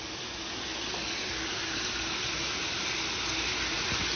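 Steady rush of running water with a faint steady hum underneath.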